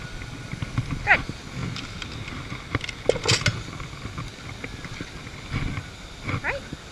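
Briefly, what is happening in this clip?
Outdoor camera audio of a sea lion training session.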